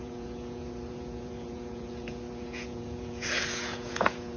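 A large picture-book page being turned: a brief papery rustle about three and a half seconds in, followed by a light click, over a faint steady hum.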